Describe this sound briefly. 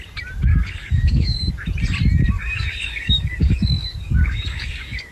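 Small birds chirping and calling over irregular low rumbling, which is the loudest part.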